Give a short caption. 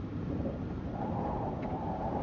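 A vehicle driving along a dirt road: a steady low rumble of tyres and engine, with a few scattered small clicks.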